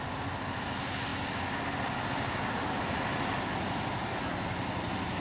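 Diesel engine of a MAN TGS 40.440 heavy truck running under load as it hauls crane boom sections up a narrow road toward the listener, a steady drone that slowly grows louder as it comes closer.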